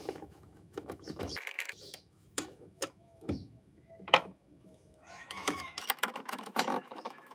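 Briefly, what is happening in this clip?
Hand work on the front end of a VW T4 van: plastic trim and parts clicking, knocking and rattling in short bursts.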